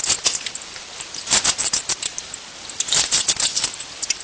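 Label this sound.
chair cane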